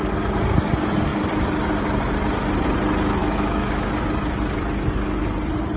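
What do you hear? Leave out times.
Heavy truck's diesel engine running steadily.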